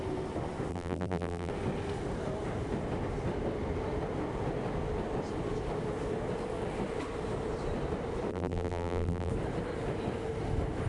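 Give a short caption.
Tokyo Metro 5000 series electric train accelerating out of a station: its motors give a whine that climbs slowly in pitch as it gathers speed, over a steady rumble and wheels clacking on the rail joints.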